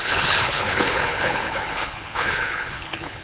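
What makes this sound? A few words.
breathing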